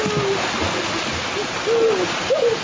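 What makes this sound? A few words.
hooting calls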